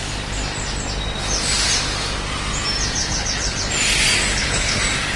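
Steam locomotive No. 12 Hutchinson, a 2-4-0 tank engine, moving slowly, with two bursts of steam hissing about two seconds apart as steam blows out at its cylinders. Small birds chirp over it, including a quick run of about six notes.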